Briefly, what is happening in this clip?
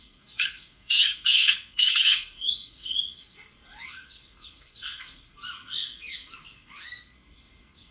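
A francolin (teetar) calling.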